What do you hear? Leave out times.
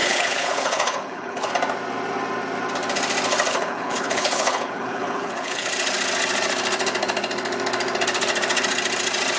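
A bowl gouge cutting a spinning wooden bowl on a wood lathe, over the steady hum of the lathe. There are several short cuts.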